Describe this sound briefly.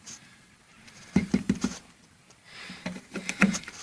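A gloved hand knocking and scraping at the car's rust-rotted underbody sheet metal.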